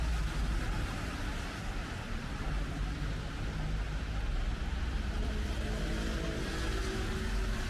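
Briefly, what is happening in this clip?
Road traffic on a city street.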